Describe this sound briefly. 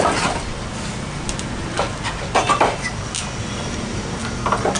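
Scattered sharp knocks and clanks of hard objects, about seven over the stretch and the first the loudest, over a low steady hum.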